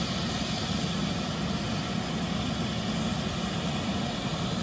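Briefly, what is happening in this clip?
Sikorsky S-76C's twin Turbomeca Arriel 2S2 turboshaft engines running on the ground with the rotors turning: a loud, steady turbine and rotor noise that does not rise or fall.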